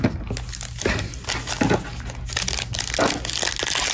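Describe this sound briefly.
Plastic wrapping of a trading card box and its card packs being torn open and crinkled by hand, in two busy spells with a lull between.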